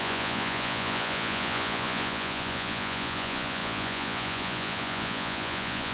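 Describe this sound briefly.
Stream water rushing steadily over a rocky cascade.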